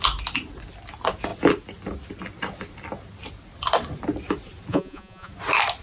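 A person chewing and crunching a piece of dark chocolate Easter egg, with scattered small crunches and mouth clicks and a louder burst of crunching about five and a half seconds in.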